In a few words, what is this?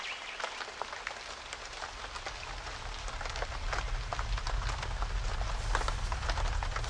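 typewriter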